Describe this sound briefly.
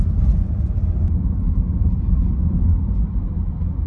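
Car driving along, a loud steady low rumble of road and wind noise.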